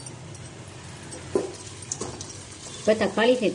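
Shallots, green chillies and curry leaves frying in oil in a pot, a quiet steady sizzle. A brief sharp sound comes about one and a half seconds in, and a voice speaks near the end.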